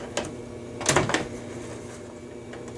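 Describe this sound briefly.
Electrical wires being handled inside a metal breaker panel: scattered light clicks and scrapes.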